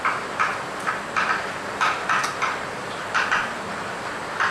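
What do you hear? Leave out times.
Chalk tapping and scraping on a blackboard as words are written.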